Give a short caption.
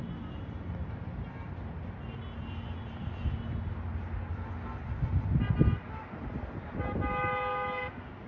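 Car horns honking from passing road traffic over a steady traffic hum.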